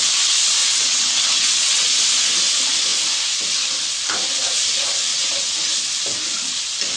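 Loud, steady sizzling and hissing of water just poured into hot oil in a karahi of frying onions and potatoes, easing off slowly as it boils down. A steel ladle stirring the pan gives a few knocks and scrapes against the metal.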